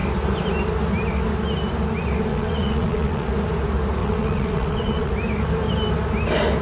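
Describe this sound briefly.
A mass of honeybees buzzing steadily, a crowded colony on frames lifted out of the hive.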